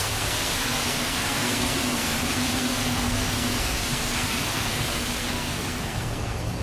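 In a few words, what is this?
noise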